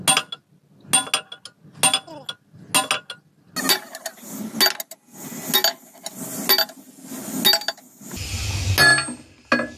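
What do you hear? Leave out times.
Gears and shafts of a vibratory hammer's open gearbox turned over by hand with a steel rebar bar in a shaft's splined bore.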